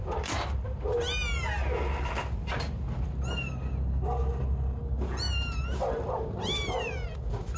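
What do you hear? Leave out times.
Young kittens mewing over and over, thin high calls that rise and fall, often overlapping as several call at once.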